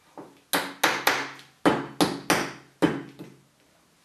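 A kitchen knife striking again and again at a banana frozen rock-hard in dry ice, on a cutting board: a light knock, then about seven sharp chopping knocks in a little over two seconds. The blade does not cut through the frozen banana.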